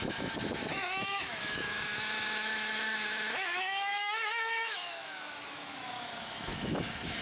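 Radio-controlled helicopter hovering low: a motor-and-rotor whine that holds steady, then rises and falls in pitch a couple of times as the throttle changes. A few sharp knocks come near the start and again near the end.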